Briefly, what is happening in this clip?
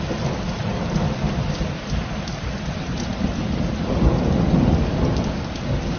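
Steady rain falling.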